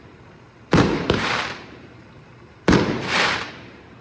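Aerial firework shells bursting: three sharp bangs about two seconds apart, the first followed closely by a second crack. Each bang trails off into a short hiss.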